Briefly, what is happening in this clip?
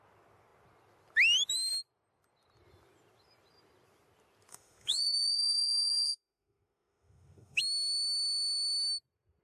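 Shepherd's whistle commands to a working border collie herding sheep: about ten high, piercing blasts.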